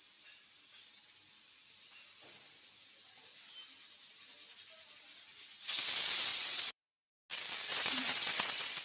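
A steady high-pitched hiss, faint at first, then much louder from about five and a half seconds in. About a second later it cuts out briefly before resuming.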